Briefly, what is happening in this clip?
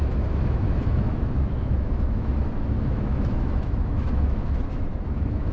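Steady low road and engine noise of a VDL Futura coach cruising on the motorway, heard from the driver's seat inside the cabin.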